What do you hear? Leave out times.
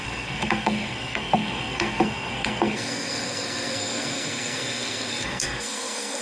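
Ender 3D printer running.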